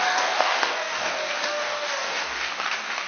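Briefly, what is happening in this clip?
Crowd applauding.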